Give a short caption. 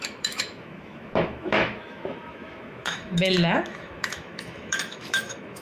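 A steel spoon clinking and tapping against a stainless steel bowl and mixer jar as paste is scraped off into the jar. It is a scattered series of sharp clinks.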